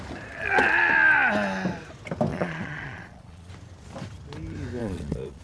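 Anglers' excited voices without clear words while a large catfish is hauled into the boat: a drawn-out call about a second in, then shorter ones, with a few knocks.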